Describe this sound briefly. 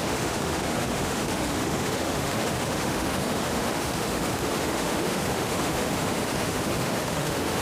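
A racing vehicle's engine running hard, heard as a loud, steady, dense noise mixed with wind buffeting the microphone.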